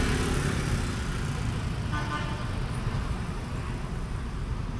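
Motorbike street traffic running steadily past a moving cyclo, with a short horn beep about two seconds in.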